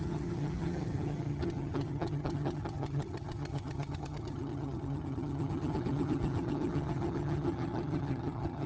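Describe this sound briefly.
Kirloskar 7.5 kVA generator set's diesel engine running with a fast, even beat. Its level swells and eases a few times.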